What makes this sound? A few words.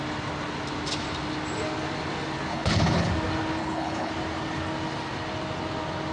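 tyre blowout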